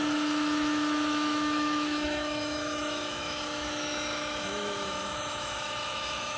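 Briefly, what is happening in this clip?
Small rag baler's hydraulic power pack, electric motor and pump, running with a steady hum while the press works.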